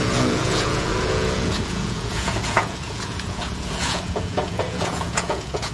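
A motor running with a steady low hum that drops in level about three seconds in, with scattered sharp clicks and knocks.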